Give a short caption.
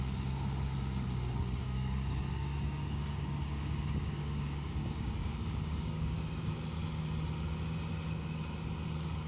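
Kubota tractor's diesel engine running steadily under load as it tills a flooded, muddy field.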